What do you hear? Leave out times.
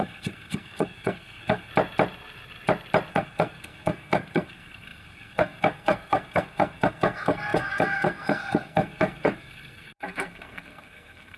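Cleaver chopping yellow bell pepper on a thick wooden chopping block.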